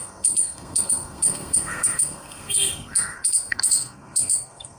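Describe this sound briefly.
Palm squirrel giving its chirping alarm call.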